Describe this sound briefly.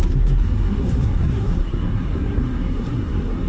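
Lorry cab interior while driving: the truck's diesel engine and road noise make a steady low rumble.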